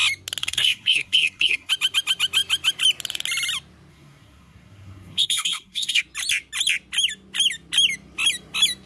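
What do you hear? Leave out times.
Common myna singing in full voice, a fast, almost unbroken chatter of sharp clicks, squawks and slurred whistles.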